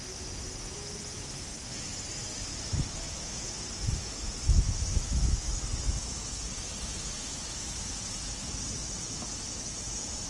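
Steady high-pitched insect chorus trilling without a break, with a few low thumps near the middle.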